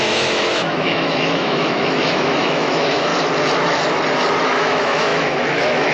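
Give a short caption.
Racing hydroplanes running at speed on the course, a loud, steady engine sound.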